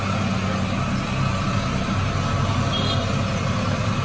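Steady low engine rumble of road traffic, with onion pakoras sizzling as they deep-fry in hot oil in a kadhai.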